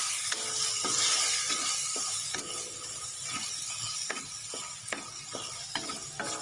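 Wooden spatula stir-frying pieces of pig stomach in a dark soy sauce in a metal wok: a steady sizzle with the spatula knocking and scraping against the wok about twice a second. The sizzle eases off gradually.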